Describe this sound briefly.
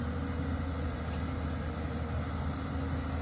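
Diesel engine of a Volvo EC210 amphibious excavator running steadily with a constant low hum while the machine works, its pitch unchanging.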